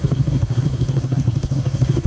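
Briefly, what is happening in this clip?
Motorcycle engine running steadily, its exhaust a rapid even pulsing.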